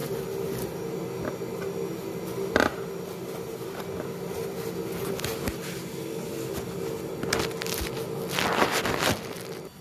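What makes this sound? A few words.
handling noise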